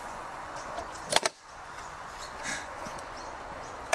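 Stunt scooter wheels rolling over a concrete skatepark bowl, a steady rumble, with a loud sharp clack about one and a half seconds in, after which the rolling noise briefly drops away, and another clack near the end as the scooter meets the coping.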